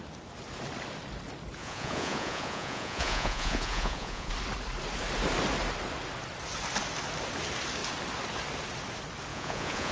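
Sea surf: small waves washing in on a sandy shore, the hiss swelling and easing every second or two, with a low rumble about three and a half seconds in.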